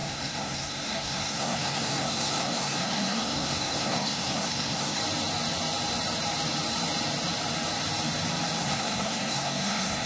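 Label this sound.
steam locomotive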